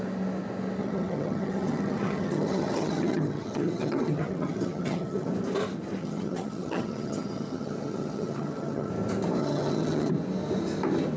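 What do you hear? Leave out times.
Inside a moving train's driver's cab: a steady low running hum.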